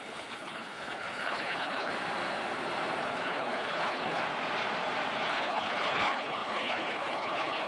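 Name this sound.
jet airliner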